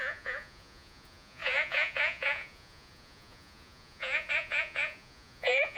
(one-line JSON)
{"title": "綠屋民宿, 桃米里 Taiwan - Frogs sound", "date": "2015-09-02 23:00:00", "description": "Frogs sound, Small ecological pool", "latitude": "23.94", "longitude": "120.92", "altitude": "495", "timezone": "Asia/Taipei"}